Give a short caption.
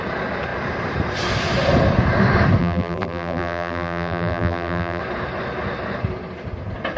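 Diesel engine of a heavy flatbed truck with a loader crane running as the truck moves slowly forward.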